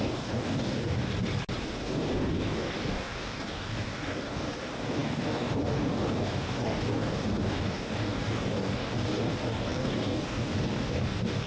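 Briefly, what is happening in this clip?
Steady heavy rain with low rolling thunder that swells and fades over and over.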